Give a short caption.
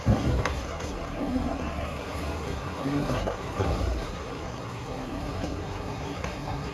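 Diesel engine of a CCC garbage truck with a Labrie Expert automated side-loader body, growing louder as the truck comes up and pulls to a stop, with air-brake hiss. A few sharp clanks follow as the grabber arm starts to work.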